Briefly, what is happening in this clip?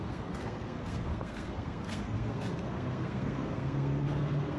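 Road traffic: a motor vehicle passing on the adjacent road.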